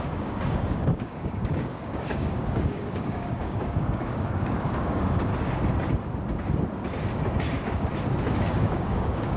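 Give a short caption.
Union Pacific freight train's tank cars and boxcars rolling past, wheels rumbling and clicking over the rail joints.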